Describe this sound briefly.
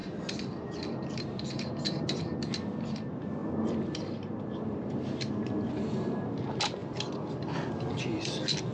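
Metal hand tools clicking and clinking against a threaded coilover while its ride height is adjusted.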